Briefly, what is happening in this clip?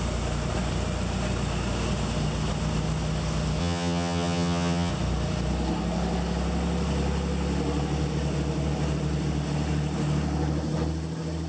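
Motorboat engine running under way.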